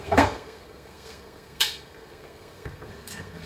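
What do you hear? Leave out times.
Knocks and clicks of laundry being handled at a front-loading washing machine with its door open.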